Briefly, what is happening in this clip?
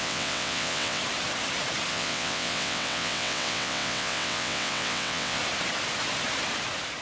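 Small garden waterfalls spilling over rock ledges into a pool: a steady rush of falling, splashing water.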